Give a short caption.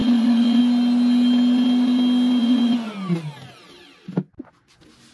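Router mounted in a router table running at a steady high whine while cutting into a log round.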